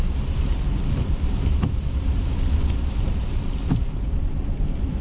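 Steady low road-and-engine rumble inside a vehicle's cabin driving on a rain-soaked road, with tyre hiss from the wet pavement. Faint knocks about every two seconds come from the windshield wipers at the ends of their sweeps.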